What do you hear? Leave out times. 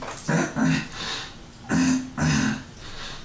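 A man making short wordless vocal sounds while flexing: about six brief pitched grunts or huffs, several coming in quick pairs.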